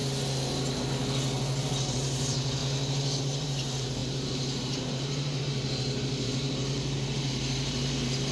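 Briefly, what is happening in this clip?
Stand-on zero-turn lawn mower's engine running steadily at a constant speed while mowing.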